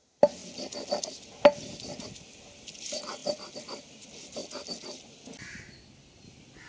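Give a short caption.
Stone roller knocking and grinding ginger, garlic and turmeric on a stone grinding slab.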